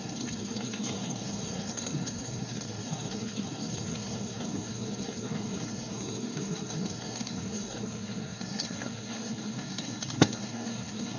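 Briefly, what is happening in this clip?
Onions and potatoes frying in oil in a steel pot on a portable gas burner: a steady low sizzle with small crackles.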